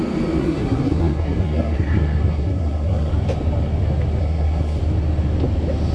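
Steady, loud low rumble of a parked airliner's running machinery, heard while boarding through the jet bridge and the cabin door, with a few faint clicks. It cuts off suddenly near the end.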